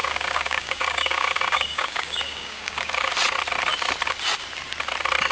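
Outdoor background of birds calling, with a few short high chirps over a steady low rumble.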